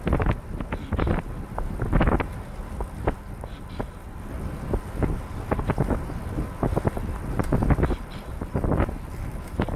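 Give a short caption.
Wind buffeting the microphone of a camera riding on a recumbent trike, over a low rumble from the wet road, with irregular sharp taps and knocks scattered throughout.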